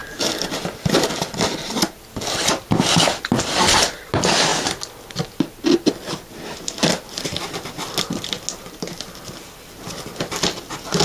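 Folding knife blade cutting through packing tape along the seams of a cardboard box: a run of short, irregular scraping cuts, busiest in the first half.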